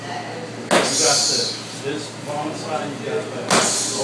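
Two punches from boxing gloves landing on focus mitts: sharp smacks a little under three seconds apart.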